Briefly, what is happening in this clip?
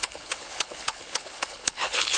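Open-mouthed chewing of grilled chicken wing meat, close up.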